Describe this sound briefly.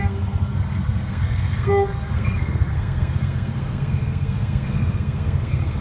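LIRR DE30AC diesel locomotive sounding several short horn blasts for the grade crossing as it approaches, over a steady low rumble of diesel engines.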